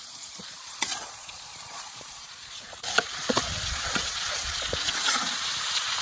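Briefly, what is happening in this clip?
A whole beer-marinated chicken sizzling in hot oil and onion-tomato masala in a black kadai.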